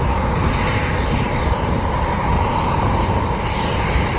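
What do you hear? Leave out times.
Military jet engines running steadily: a constant whine over an even rushing noise that neither swells nor fades.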